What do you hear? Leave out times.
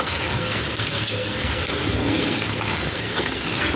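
Forest ambience.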